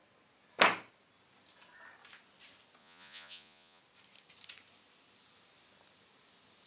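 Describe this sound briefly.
Light crinkling and clicking of insulating tape being handled and wound around a toroidal transformer's copper winding.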